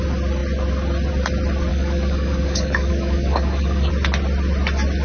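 Car engine running with a steady low hum while its tyre rolls over liquid-filled plastic piping bags, with scattered sharp pops and crackles as the bags burst under it.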